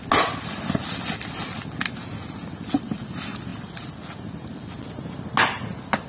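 Wood being chopped with a blade: two sharp chops about five seconds apart, with lighter knocks between them.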